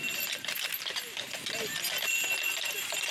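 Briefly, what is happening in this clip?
Draft horses' hooves clip-clopping on a paved path, with their harness trace chains clinking as they walk, over background chatter of people walking alongside.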